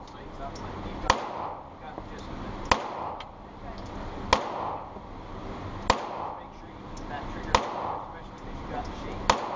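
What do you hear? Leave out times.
Glock 17 9mm pistol shots echoing in an indoor range.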